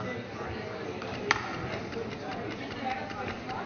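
Indistinct murmur of voices in a large room, with one sharp click a little under one and a half seconds in.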